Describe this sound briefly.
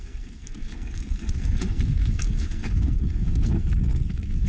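Mountain bike riding fast over a rough gravel forest trail: a steady low rumble of tyres and wind on the microphone, broken by frequent clicks and clatters as the bike jolts over stones.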